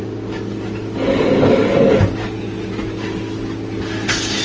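Kitchen sink faucet turned on near the end, water starting to run in a steady hiss. Before it, a brief muffled rustle a little over a second in, over a low steady hum.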